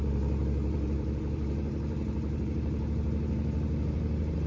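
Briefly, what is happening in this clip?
Semi truck's diesel engine heard from inside the cab, pulling under load through the gears of a manual transmission.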